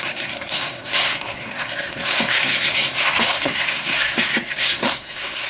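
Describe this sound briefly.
Cut pieces of blue swimming crab being tossed with salt by hand in a stainless steel bowl: irregular wet rustling with shells clicking against the steel.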